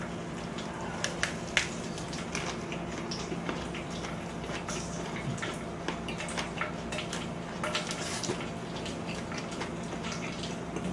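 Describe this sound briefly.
Thin slices of raw pork belly sizzling in a hot pan.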